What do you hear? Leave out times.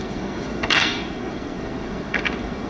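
Oracle cards being handled and laid down on a wooden table.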